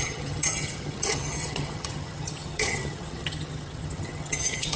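Cutlery clinking lightly against a plate while eating spaghetti: about half a dozen faint, short clinks spaced unevenly.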